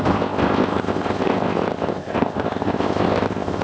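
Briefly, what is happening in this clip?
Wind rushing over the onboard camera's microphone of a GWS Slow Stick RC airplane in flight, with the steady hum of its brushless direct-drive motor and propeller.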